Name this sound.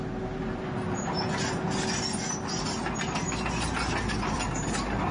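bulldozer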